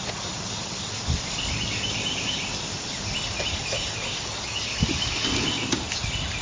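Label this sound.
outdoor ambience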